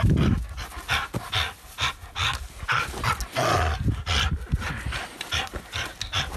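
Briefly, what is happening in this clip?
A dog panting hard in quick, irregular breaths while tugging on a plastic ring toy.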